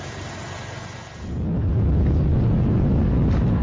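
A steady hiss, then about one and a half seconds in a louder, deep rumble of wind and boat noise picked up by a camera aboard a small boat on open water.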